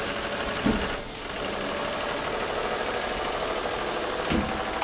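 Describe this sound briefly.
A 5cc two-cylinder double-acting oscillating (wobbler) steam engine running steadily at speed, a fast even mechanical chatter, over a strong steady hiss. A few short low knocks are scattered through it.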